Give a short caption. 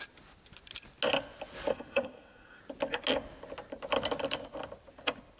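Steel chain links and a clevis clinking and rattling as the clevis is fitted to a track-limiting chain: irregular metal clicks and light clanks, a few ringing briefly.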